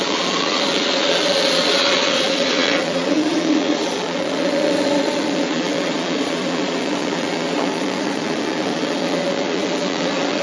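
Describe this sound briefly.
Hitachi 850LC excavator's diesel engine and hydraulics running under working load, heard from inside the cab.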